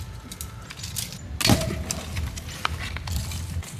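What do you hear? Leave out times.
A few separate sharp clicks and knocks over a low rumble.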